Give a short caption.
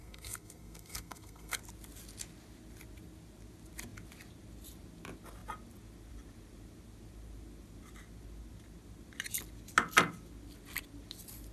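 Hands handling glitter slime and small plastic slime tubs: scattered light clicks and taps.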